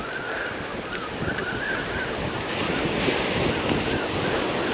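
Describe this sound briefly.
Surf breaking and washing up on a sandy beach, a steady rushing noise, with wind buffeting the microphone.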